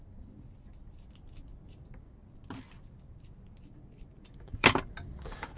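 Small clicks and rustles of a screwdriver tightening a wire into a plastic chocolate-block terminal connector, with one sharp knock near the end as the screwdriver is set down on the wooden bench.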